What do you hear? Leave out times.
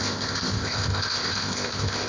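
Custom CoreXY 3D printer printing at high speed, about 600 mm/s with 80,000 mm/s² acceleration: its stepper motors and belts buzz and whir in a quick, ever-shifting pattern as the printhead darts back and forth.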